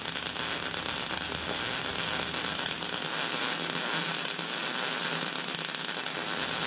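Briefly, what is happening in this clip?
Electric arc welding on a steel frame.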